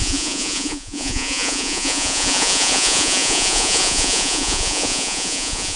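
Electric scooter riding along a trail: loud wind rush over the microphone with a steady motor hum, cutting off sharply near the end.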